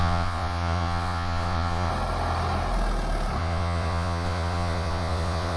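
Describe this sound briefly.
Swaraj 744 FE tractor's three-cylinder diesel engine running as it tows a mud-loaded trolley.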